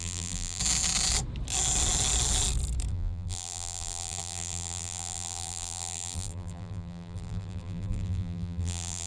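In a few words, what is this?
fishing reel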